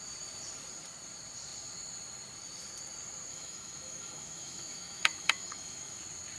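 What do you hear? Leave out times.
Forest insects droning steadily at a high, even pitch.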